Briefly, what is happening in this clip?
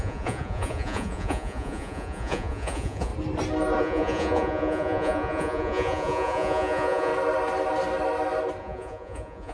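Nathan K5L five-chime air horn on a moving locomotive sounding the grade-crossing signal.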